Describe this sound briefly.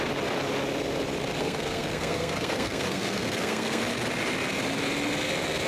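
Heavy wind rush over the microphone of a Honda CBR954RR ridden at track speed, with its inline-four engine faintly audible underneath.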